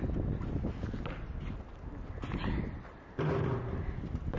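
Basketball bouncing on an outdoor asphalt court: a few sharp thuds, one about a second in and two close together near the end.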